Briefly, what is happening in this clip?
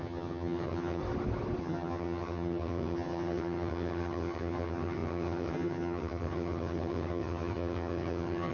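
Tour boat's engine running with a steady hum, under wind buffeting the microphone.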